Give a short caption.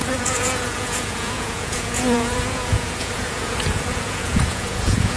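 A honeybee colony buzzing over the open frames of a hive: a steady, slightly wavering hum.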